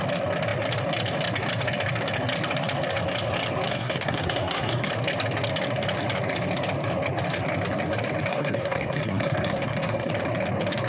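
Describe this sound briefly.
Loud drag-race car engines running steadily at the starting line.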